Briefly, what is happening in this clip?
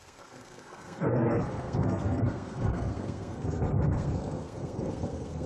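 Steady rain hiss.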